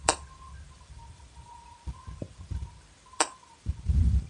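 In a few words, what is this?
birdcage clicks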